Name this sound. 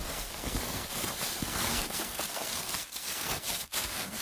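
plastic bag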